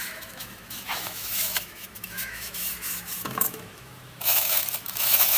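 Polystyrene foam packing insert rubbing and scraping against the cardboard box as it is lifted out, with scattered light knocks; a little before the end, a plastic bag starts crinkling loudly as it is handled.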